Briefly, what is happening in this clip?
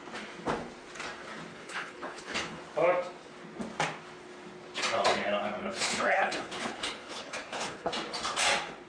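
Irregular knocks, bumps and rattles of a large wooden crate being tilted and moved on a cart, coming in scattered bursts.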